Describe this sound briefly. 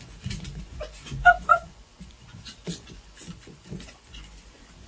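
Havanese and Shih Tzu puppies at play: a few short high yips.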